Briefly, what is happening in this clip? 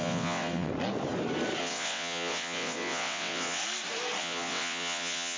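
Racing mega truck engine revving hard, its pitch climbing and dropping again and again in quick succession as the truck throws dirt around the course.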